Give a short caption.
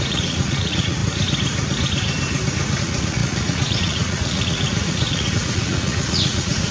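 Outdoor ambience: a steady low hum like distant motor traffic.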